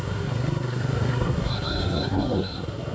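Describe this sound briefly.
A motorbike engine runs steadily while riding along a city street, with other motorbikes passing.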